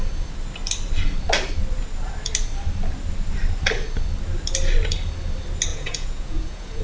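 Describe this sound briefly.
Computer mouse clicking: sharp single clicks at irregular intervals, some in quick pairs, over a steady low electrical hum.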